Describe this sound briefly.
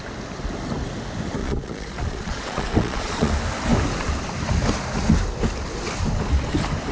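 River rapids rushing and splashing around a kayak's bow as it runs down white water, with wind buffeting the microphone.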